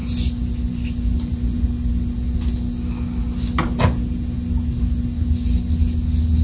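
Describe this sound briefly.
Soft scratchy strokes of a watercolor paintbrush brushed across watercolor paper in a few short runs, over a steady electrical hum.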